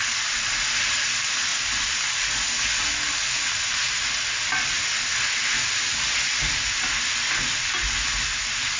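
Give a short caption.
Diced chicken breast frying in olive oil in a stainless steel pan, a steady sizzling hiss, with a wooden spatula stirring and scraping through it now and then.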